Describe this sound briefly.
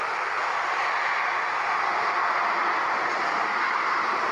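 Steady roar of distant motorway traffic mixed with the jet engines of a Boeing 787 airliner taxiing at low power.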